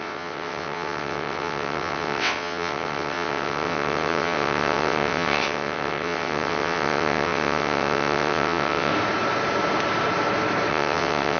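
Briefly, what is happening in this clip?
Steady loud background noise throughout.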